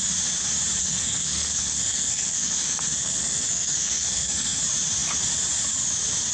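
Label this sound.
insects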